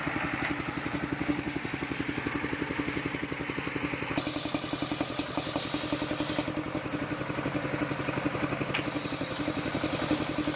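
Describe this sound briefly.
Truck-mounted mobile sawmill running: the engine drives a large circular saw blade at a steady speed while it rips a waru (sea hibiscus) log into roof battens. The higher cutting hiss rises and eases several times as the blade takes and leaves the wood.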